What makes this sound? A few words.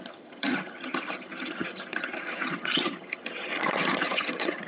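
footsteps on gravel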